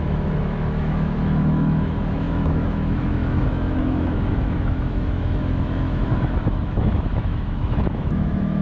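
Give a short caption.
Can-Am side-by-side UTV engine running steadily as the machine drives along the trail, heard from on board.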